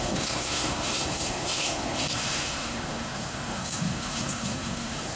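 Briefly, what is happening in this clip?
Wooden spatula stirring shredded cabbage into a mashed boiled-egg and mayonnaise filling in a glass bowl: quick, soft, wet scraping and squishing strokes.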